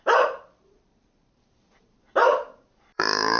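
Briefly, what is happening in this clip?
A run of animal calls cut together.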